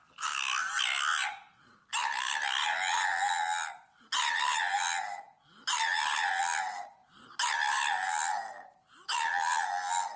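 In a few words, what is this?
dog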